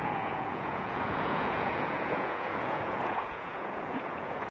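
Open sea water lapping and sloshing, with wind buffeting the microphone as one steady rush; it cuts off suddenly near the end.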